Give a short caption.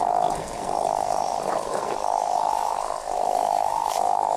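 Dense chorus of frogs calling continuously, a steady mass of overlapping croaks.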